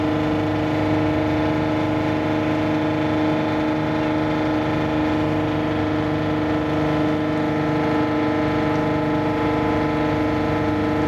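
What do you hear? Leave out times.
A river boat's engine heard on board, running steadily under way: a loud, even drone with a strong steady hum that does not change.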